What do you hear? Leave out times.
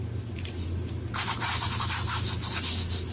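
Gloved fingers rubbing paint across a canvas.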